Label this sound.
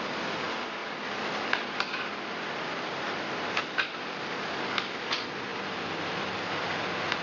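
bamboo splitting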